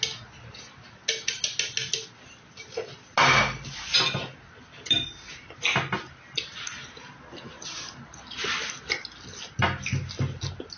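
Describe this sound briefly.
Intermittent clinks and knocks of tableware on a glass-topped table, mixed with slurping and chewing as a child eats noodles.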